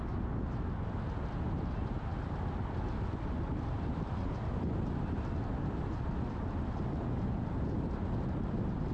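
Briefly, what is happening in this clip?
Steady road noise of a car driving: a constant low rumble of tyres and wind with no distinct events.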